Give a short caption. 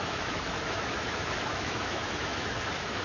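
Shallow mountain stream running over rocks and a small cascade.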